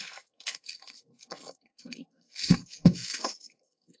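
Costume jewelry (beaded necklaces, cords and a chunky metal link chain) being taken out and set down on a cloth-covered table: a run of rustles and small clinks, with two heavier thumps a little after two and a half seconds in.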